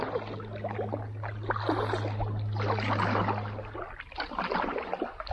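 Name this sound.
canoe paddle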